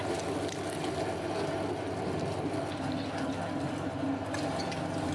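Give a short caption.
Electric meat grinder running steadily while grinding raw meat.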